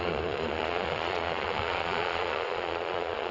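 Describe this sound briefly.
Large football stadium crowd, a steady loud wash of crowd noise with no single voice standing out.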